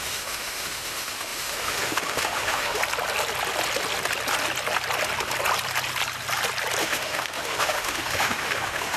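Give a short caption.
Water from a garden stone fountain's jet splashing and trickling into its basin and over the rocks.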